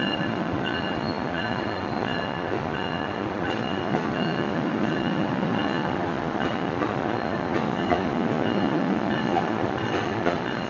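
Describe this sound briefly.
NJ Transit multilevel commuter train running along the platform: a steady rumble of wheels on rail, with clicks over the rail joints, a few high steady whining tones and some wheel squeal.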